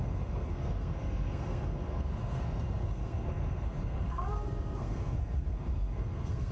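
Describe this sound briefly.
Road and engine noise inside the cabin of a moving car: a steady low rumble from the tyres and engine at driving speed.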